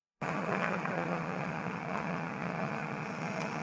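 A fire engine's engine running steadily at the scene, starting abruptly about half a second in, with voices faintly in the background.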